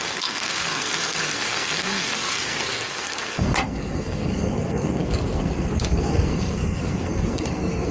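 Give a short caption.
Steady sizzling hiss with scattered pops and crackles, in several cuts.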